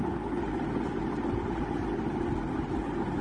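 Steady background hum and hiss, like a running motor, with no separate events.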